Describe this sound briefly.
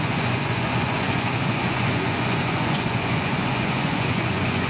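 Small go-kart engines running steadily, an even drone without pauses.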